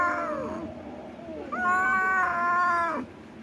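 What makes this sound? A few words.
cat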